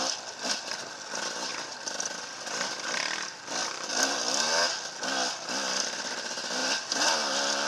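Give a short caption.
Enduro dirt bike engine being ridden hard over rough ground, its pitch climbing and dropping repeatedly as the throttle is worked.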